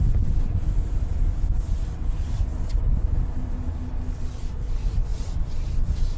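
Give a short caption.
Wind buffeting the microphone outdoors.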